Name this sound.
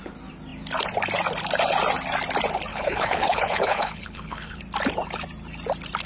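water sloshing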